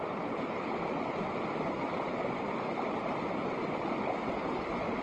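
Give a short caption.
Shallow snowmelt creek running over rocks: a steady rush of flowing water.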